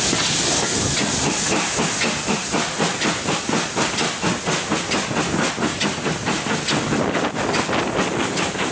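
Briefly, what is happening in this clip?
Steam locomotive working along the line.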